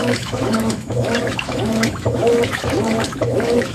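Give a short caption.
Consul 13 kg top-load washing machine (CWE13AB) agitating a full load: the motor hums in back-and-forth strokes.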